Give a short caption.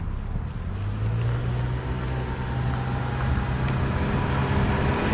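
A car approaching from behind and passing close by.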